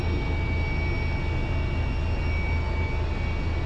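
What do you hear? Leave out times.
Helicopter rotor and turbine engine heard from inside the cabin. A steady, fast, low rotor beat runs under a constant high turbine whine.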